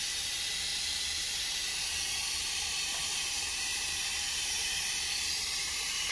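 Steady loud hiss, with a faint metallic click near the end.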